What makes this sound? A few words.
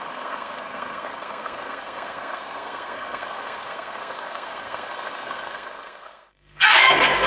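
film projector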